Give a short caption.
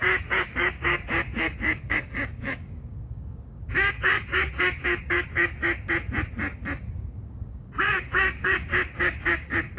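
Black River "Black Monster" keyhole duck call blown in runs of quacks, each run of about ten to a dozen quacks dropping in loudness.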